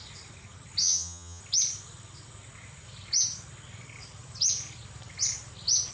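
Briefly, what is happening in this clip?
A bird calling over and over.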